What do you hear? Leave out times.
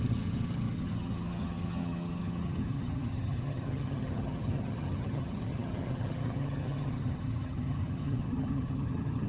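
Car engine droning steadily while driving, with road and tyre noise.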